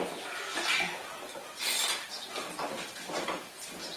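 Metal jump-lead clamps clinking and rattling as they are handled and clipped onto a ride-on mower's battery terminals: a handful of separate clicks and scrapes.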